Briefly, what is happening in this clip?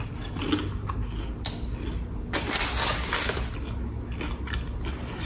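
Biting into and chewing a McDonald's cheesecake pie, its crisp, bubbly pastry crust crunching in a few short bursts.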